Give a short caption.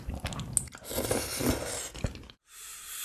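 Close-miked mukbang eating sounds: noodles being slurped and chewed wetly.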